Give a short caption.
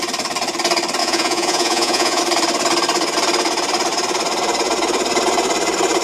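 Gouge cutting into a spinning, out-of-round Russian olive bowl blank on a wood lathe: a loud, rapid rhythmic clatter from the interrupted cut.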